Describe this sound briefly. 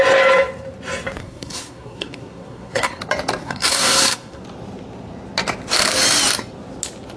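Lug nuts being worked off a truck's front wheel with a wrench.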